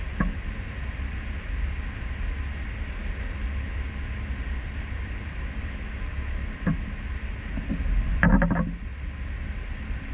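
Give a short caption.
Steady low rumble and wash of the Royal Caribbean cruise ship Serenade of the Seas underway, heard from an aft balcony: engine and propeller drone with the hiss of the wake. A few brief knocks or rattles come through it.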